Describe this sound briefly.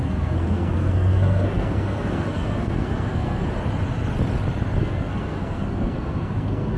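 Motorbike engine running under a passenger on the back seat, with the steady noise of surrounding city traffic.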